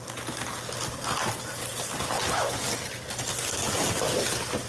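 Paper and its packaging rustling and crinkling in several short rustles as a pack of 12-inch designer paper is unwrapped and the sheets are handled.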